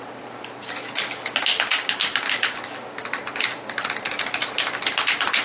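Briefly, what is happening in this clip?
Aerosol spray-paint can being shaken.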